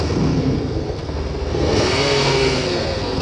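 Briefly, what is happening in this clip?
Engine of a 1973 Suzuki RV75, a small two-stroke single, running while riding over gravel. Its pitch rises and falls with the throttle.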